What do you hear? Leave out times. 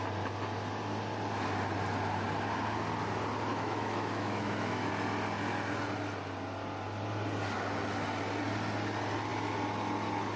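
Plasser & Theurer 09-3X track tamping machine running steadily: a constant low engine hum with a fainter higher whine above it.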